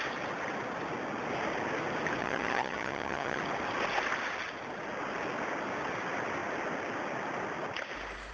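Surf washing up a beach, a rushing hiss that swells and ebbs with each wave. About eight seconds in it gives way to a quieter, steady low hum.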